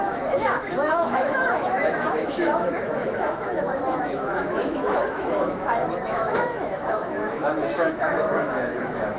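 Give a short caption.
Crowd chatter in a large room: many people talking at once in overlapping conversations, a steady hubbub.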